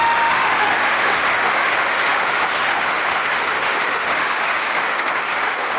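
A large seated audience applauding, with a brief cheer at the start; the clapping slowly dies down.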